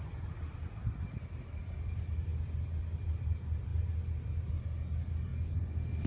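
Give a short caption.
Steady low rumble of road traffic.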